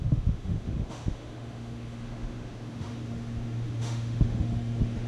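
Steady low hum of ventilation or machinery in a large workshop. Over it come soft thumps and rubbing from a handheld microphone being carried while walking, and two short hisses, about a second and about three and a half seconds in.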